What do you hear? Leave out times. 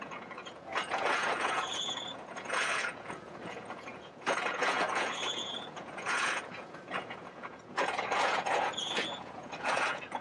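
Antique belt-driven stationary hay baler running.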